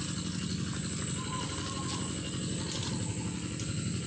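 A steady, fast low rattle of a running machine, with a faint steady high whine above it.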